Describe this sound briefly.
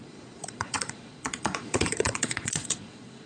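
Computer keyboard keystrokes: scattered single key clicks.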